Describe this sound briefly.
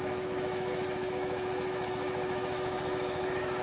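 Small self-propelled rice combine harvester running steadily while it cuts and threshes rice: a continuous engine hum with several held tones over it.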